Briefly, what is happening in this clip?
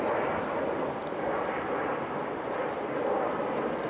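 Distant freight train running across a railway bridge, heard as a steady, wavering noise with no clear engine note.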